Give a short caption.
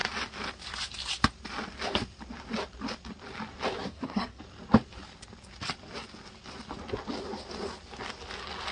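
Rubber-gloved hands squeezing and kneading a sponge in thick, foamy Comet cleanser paste: wet squelching and fizzing foam, broken by many small sharp pops and crackles.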